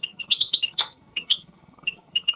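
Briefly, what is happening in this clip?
Caged finches chirping and twittering: a steady run of short, high call notes from several birds.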